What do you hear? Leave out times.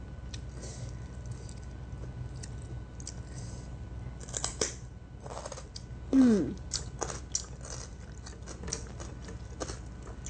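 Close-up chewing and lip-smacking of rice and fried salted fish eaten by hand, with many wet mouth clicks.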